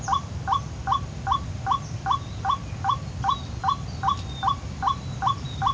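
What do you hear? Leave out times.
White-breasted waterhen calling.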